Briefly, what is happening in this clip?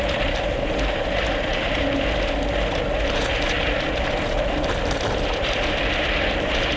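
Steady wind rumble on the microphone and the drone of bicycle tyres rolling over packed snow and ice on a fast downhill ride, with a constant hum running underneath.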